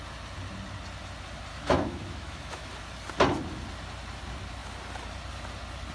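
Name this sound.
dump truck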